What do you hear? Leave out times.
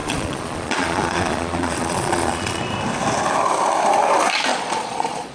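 Skateboard wheels rolling on pavement and concrete, with the sharp clack of the board on tricks a few times.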